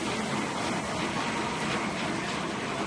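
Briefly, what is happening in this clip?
Hengxin double-output napkin tissue making machine running with its main motor on: a loud, steady mechanical din that holds even throughout.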